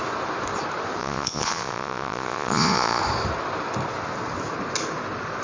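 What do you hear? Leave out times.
Steady rushing background noise.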